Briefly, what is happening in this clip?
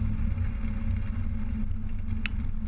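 Supercharged 3.8 L V6 of a 2001 Pontiac Bonneville SSEi driving on track, heard from a camera on the car's body under a constant low rumble of wind and road noise.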